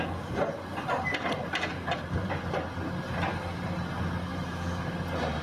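Kobelco hydraulic excavator's diesel engine running steadily as the bucket dumps fill soil into a steel dump-truck bed. Clods and earth strike the bed in a quick run of knocks and clatters over the first few seconds.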